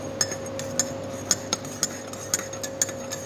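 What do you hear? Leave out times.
Metal teaspoon clinking against the inside of a ceramic mug as milky tea is stirred and the tea bag pressed.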